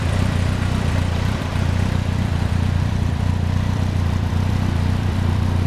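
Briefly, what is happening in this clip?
2003 Yamaha YZF-R1's 998 cc inline-four engine running at a steady idle, with no revving.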